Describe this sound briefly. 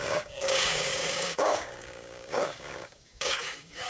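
Wolf hybrid growling and snarling with teeth bared.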